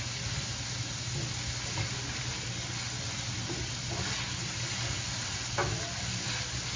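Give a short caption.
Sliced onions and garlic sizzling in oil in a stainless steel skillet, stirred with a wooden spoon: a steady frying hiss with a few brief sounds of the spoon moving through the pan.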